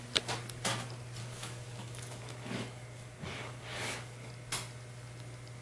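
Scattered light clicks and short rustles over a steady low hum.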